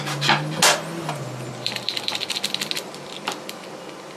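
Loose wooden bench slats knocking against each other as they are pushed into line: three sharp knocks in the first second, then a quick rattling run of light clicks about two seconds in.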